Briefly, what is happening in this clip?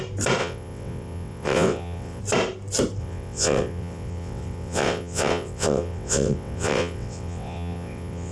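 Broad-bladed kitchen knife chopping peeled garlic cloves on a wooden cutting board.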